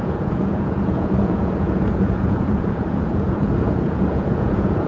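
Steady low rumble of a car on the move, heard inside the cabin: engine and tyre-on-road noise with a constant low hum.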